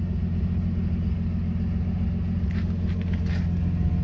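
The exhaust of a 1967 Ford F250's inline-six, idling steadily at the tailpipe end, with an idle the owner hears as having a slight miss. A few light clicks come about three seconds in.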